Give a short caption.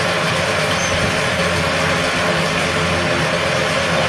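Steady background hum and rumble, broken by a few very short dropouts to silence.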